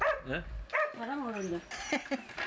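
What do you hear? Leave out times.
Two women talking briefly, with a dog barking now and then in the background.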